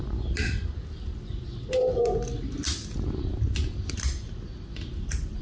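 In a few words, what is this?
clicks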